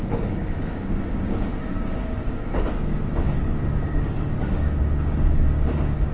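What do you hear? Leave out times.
Running sound of a KiHa 75 diesel railcar heard from inside the cabin, from a seat over the engine.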